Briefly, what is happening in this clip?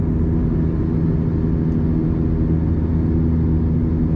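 Airbus A320 cabin noise during the climb after takeoff: the steady drone of the jet engines and rushing air, with a few steady low hums, heard from inside the cabin over the wing.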